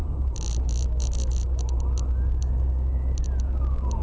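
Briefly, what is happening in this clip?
Car on the road with a steady low engine and road rumble, scattered sharp clicks and rattles, and a faint siren wailing in one slow rise and fall.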